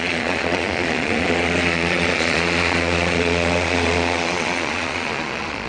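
A van passing on a wet road: a low engine hum and the hiss of tyres on wet asphalt swell, peak about halfway through and fade away as it goes by.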